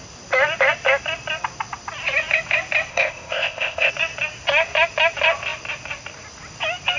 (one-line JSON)
{"title": "青蛙ㄚ 婆的家, Taomi Ln., Puli Township - Small ecological pool", "date": "2015-08-10 22:38:00", "description": "Frogs chirping, Small ecological pool\nZoom H2n MS+XY", "latitude": "23.94", "longitude": "120.94", "altitude": "463", "timezone": "Asia/Taipei"}